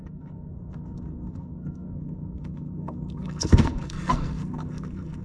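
Water lapping against a plastic fishing kayak under a steady low rumble. About three and a half seconds in comes one sudden loud splash at the surface beside the trolled line, followed by a few smaller knocks.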